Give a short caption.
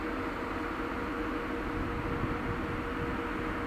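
Steady drone of a ship's deck machinery and ventilation, with a constant whine, over an uneven low rumble of wind on the microphone.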